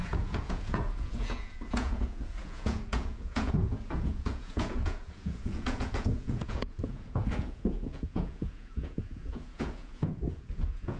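Footsteps climbing bare wooden stairs: a run of irregular knocks and scuffs, a little quieter after about seven seconds.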